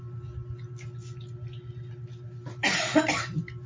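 A single loud cough close to the microphone about three seconds in, over a steady low hum.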